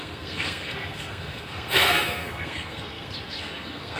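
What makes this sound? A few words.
birds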